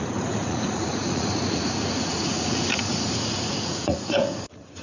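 Sprite lemon-lime soda pouring from a can into a glass tumbler and fizzing with a steady hiss that slowly grows louder. Near the end come two sharp knocks as the can is set down on the wooden table, then the sound cuts off suddenly.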